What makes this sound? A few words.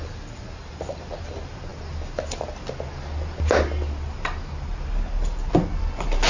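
kitten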